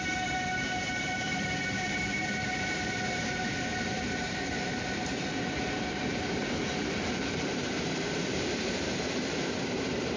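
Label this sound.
passenger train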